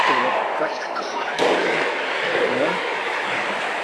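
A stock shot down the court: its sole sliding along the playing surface. A steady scraping rush starts suddenly about one and a half seconds in, under men's voices talking in the hall.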